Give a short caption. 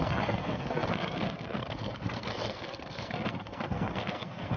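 Wind buffeting the microphone of a bicycle-mounted camera moving at about 20 mph: a loud, gusting rush that rises and falls without a break.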